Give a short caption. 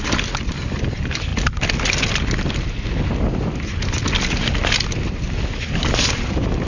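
Wind noise on the microphone and a mountain bike's tyres rolling over dirt and rock, with steady clattering and knocks from the bike over the rough trail.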